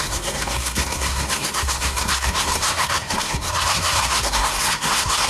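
Wire whisk scraping round and round inside a steel mesh strainer, pushing besan-and-buttermilk batter through, in quick repeated strokes that grow louder in the second half.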